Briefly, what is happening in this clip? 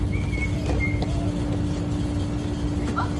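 Steady low hum and rumble.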